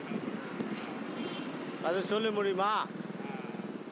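Street traffic: a motor vehicle engine running close by, a steady low rumble, with a man's voice speaking briefly in the middle.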